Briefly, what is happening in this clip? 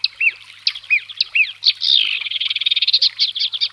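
Songbirds singing and chirping, several voices overlapping in a dense run of quick, high chirps and trills.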